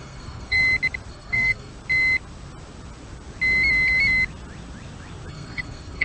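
Metal detector beeping over a buried metal target: three short high tones, then a longer one about three and a half seconds in whose pitch wavers slightly. The hunter guesses the target is probably a pop top.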